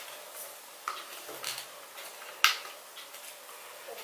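Small plastic clicks and taps from handling the bottom cap and body of a Philips Sonicare DiamondClean electric toothbrush handle, with one sharper click a little under two and a half seconds in.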